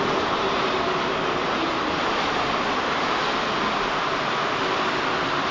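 Paris Métro train pulling into the platform: a loud, steady rolling noise that eases slightly near the end as the train slows.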